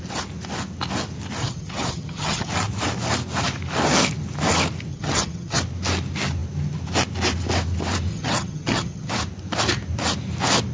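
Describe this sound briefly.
Stiff-bristled scrub brush scrubbing a wet, soapy rug in quick back-and-forth strokes, a steady rhythmic rasping.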